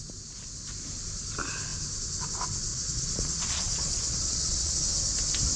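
A steady chorus of insects chirping, a high continuous shrill that runs on without a break, typical of a warm Mediterranean evening.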